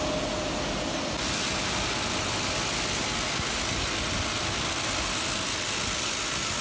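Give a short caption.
Steady, loud din of nut-making factory machinery running.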